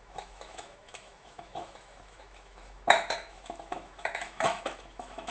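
Oiled hands kneading soft, sticky dough in a stainless steel bowl: faint squishing and slapping with scattered knocks against the metal, the loudest about three seconds in and again near the end.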